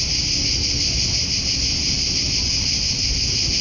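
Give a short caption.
Cicadas singing in a steady, unbroken high-pitched chorus, with a low rumble underneath.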